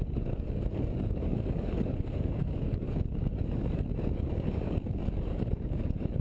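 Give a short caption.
Motorcycle under way at road speed: engine and wind noise on the microphone blend into a steady low rumble.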